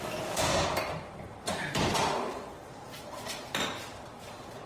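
Metal boom of a SpitzLift truck-bed hoist clanking as it is handled on a concrete floor: about four sharp knocks, the loudest about half a second in, with scraping between.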